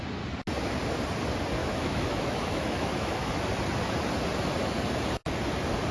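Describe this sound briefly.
Steady rushing of a waterfall and river rapids, broken by abrupt cuts.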